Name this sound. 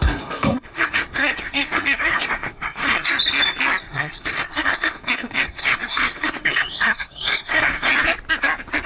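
waterfowl flock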